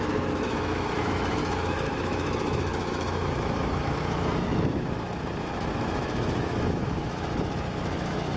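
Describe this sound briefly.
Power rice thresher running steadily, its small engine and spinning threshing drum working as bundles of rice stalks are fed in.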